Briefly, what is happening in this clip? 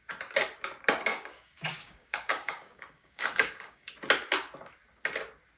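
Irregular light clicks and clacks of plastic makeup items (lipstick tubes, compacts and palettes) being picked up and set down among the clear plastic organizer trays of a vanity drawer.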